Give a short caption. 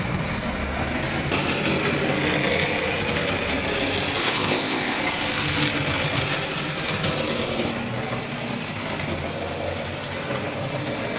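Model railbus, a Dapol railbus kit running on a Lima Plymouth diesel shunter chassis, running along the track with the steady whir of its small electric motor. The noise swells and eases a little as it goes.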